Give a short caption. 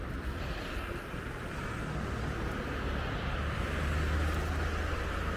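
Road traffic on a seafront road: a steady background of cars.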